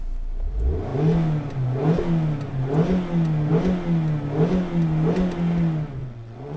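Mazda MX-5 RF's two-litre four-cylinder engine held at high revs before a launch, the revs rising and dipping about once a second, six times. Near the end the revs drop and a high steady squeal begins as the car sets off.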